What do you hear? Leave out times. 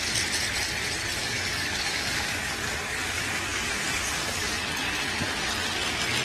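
Battery-powered Trackmaster toy train engines running on plastic track: a steady whirring of small gear motors with little clicks from the wheels.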